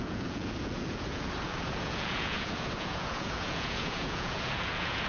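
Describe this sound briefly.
Loud, steady rush of air buffeting the microphone of a wingsuit pilot's body-mounted camera in fast flight, swelling and easing slightly with no break.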